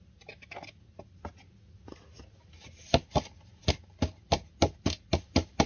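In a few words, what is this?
box tapping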